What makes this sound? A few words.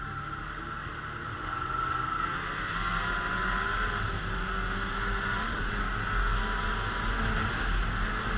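snowmobile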